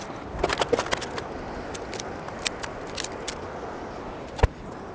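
Camp kitchen gear being handled at the rear drawer setup of a vehicle: a string of light clicks and knocks, with one heavier thump about four and a half seconds in, over a steady background hiss.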